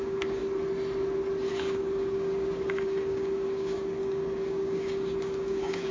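A steady hum holding one pitch, with a few faint clicks of hard plastic parts being handled.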